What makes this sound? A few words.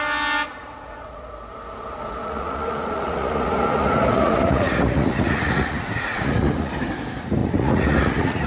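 train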